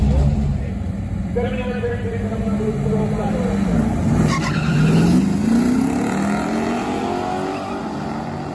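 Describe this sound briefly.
Camaro ZL-1 tribute's 427 big-block V8 idling steadily, heard close at the tailpipes.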